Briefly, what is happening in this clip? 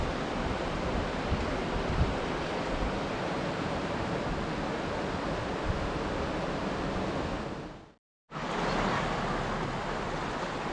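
Steady rushing of water over the small rapids of the Tanew river, with wind buffeting the microphone at times.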